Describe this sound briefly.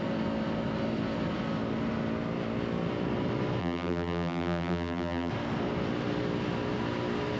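Zontes G155 motorcycle's single-cylinder engine running under way at steady revs.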